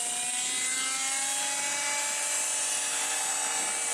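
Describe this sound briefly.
Nitro-engined JR Vibe 50 radio-controlled helicopter.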